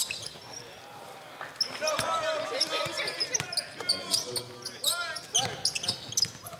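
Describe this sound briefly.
High school basketball game in a gym: the ball bouncing on the court among many short knocks, amid players' and spectators' voices and shouts.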